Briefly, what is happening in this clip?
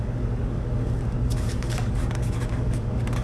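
Stickers being peeled off a paper sticker sheet and pressed onto planner pages: light paper rustles and crinkles with a few sharper ticks, over a steady low hum.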